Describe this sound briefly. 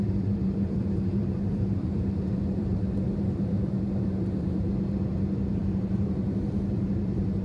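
Steady cabin noise inside an Airbus A320-214 on approach to landing: the drone of its CFM56-5B turbofan engines and the airflow over the fuselage, with a steady low hum.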